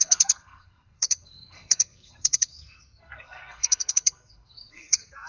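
Small songbird giving sharp, high chirps: a quick run of about six near the start and another about three and a half seconds in, with single and paired chirps between. Softer twittering of other birds runs underneath.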